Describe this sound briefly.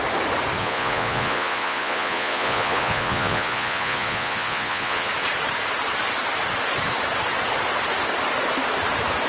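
Shallow mountain stream rushing steadily over rocks and a small cascade.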